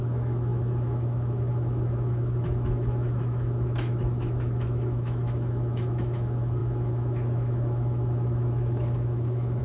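Steady low hum, with a few faint soft taps of a dry mop brush dabbing paint onto a stretched canvas.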